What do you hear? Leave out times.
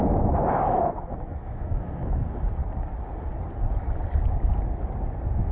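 Strong wind buffeting the microphone, a low rumble over choppy sea water around a kayak.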